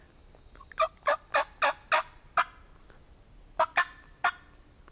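A series of loud turkey yelps: six sharp notes at about three a second, a short pause, then three more.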